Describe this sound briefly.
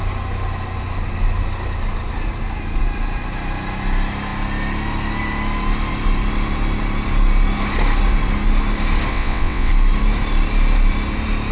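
Can-Am Outlander ATV engine running under way on a gravel road, its pitch rising and falling as the throttle changes, over a constant low rumble.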